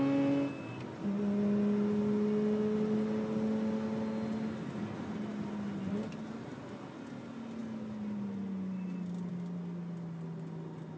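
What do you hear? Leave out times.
Mazda RX-8's two-rotor rotary engine heard from inside the cabin under hard acceleration near 7,500 rpm.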